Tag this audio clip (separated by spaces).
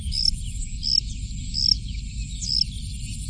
Ambience Night Crickets